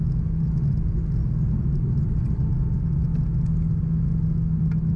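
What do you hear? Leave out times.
Cabin noise of an Airbus A350-900 during takeoff climb-out: its Rolls-Royce Trent XWB turbofans at takeoff thrust, heard through the fuselage as a steady low rumble with a steady hum.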